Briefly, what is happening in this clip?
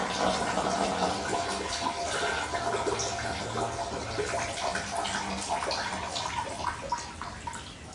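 A stream of urine splashing into toilet water, getting gradually quieter as it tapers off.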